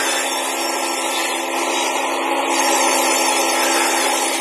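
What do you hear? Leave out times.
Handheld angle grinder with a cutting disc cutting out the sink opening in a granite vanity top: a steady motor hum under a gritty grinding noise that swells and eases as the disc is worked along the cut.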